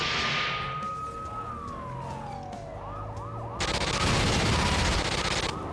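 Police siren wailing: one long rising then falling sweep, then quicker repeating yelps. About four seconds in, a loud rushing noise runs for two seconds, and a heavy thump comes near the end.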